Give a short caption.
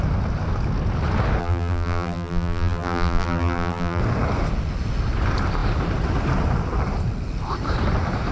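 Riding noise from a Commencal Supreme DH29 downhill mountain bike descending a dirt trail: wind rushing over the action camera's microphone, tyres rumbling, and scattered knocks and rattles from the bike over bumps.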